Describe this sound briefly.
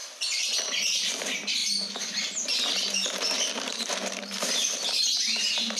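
Many small birds chirping and chattering at once, shrill and dense, with repeated rustling and knocks of a plastic sack being handled.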